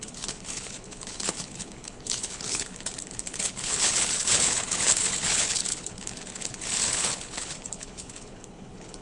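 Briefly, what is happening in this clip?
Plastic bread bag crinkling as slices of sliced bread are pulled out, in two long spells of rustling with a short lull between.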